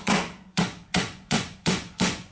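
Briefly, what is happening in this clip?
Hammer driving small nails through a thin wood-grain panel into a wooden box.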